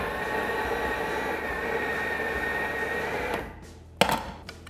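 Vorwerk Thermomix food processor grinding flour, meadow herbs and salt at high speed: a steady whirring with a high whine, which stops about three and a half seconds in. A few sharp knocks follow.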